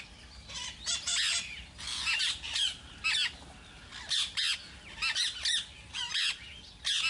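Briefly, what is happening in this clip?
Rose-ringed (ring-necked) parakeets calling: fast strings of short, high squawks.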